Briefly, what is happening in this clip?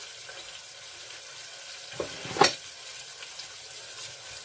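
Boneless fish fillets frying in very hot oil, a steady sizzle.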